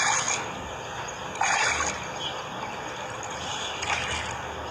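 Water splashing as a fish thrashes at the surface on a line: two short splashes about a second and a half apart, and a fainter one about four seconds in.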